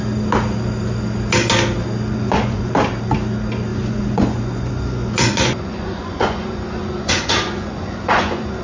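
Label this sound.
kitchen knocks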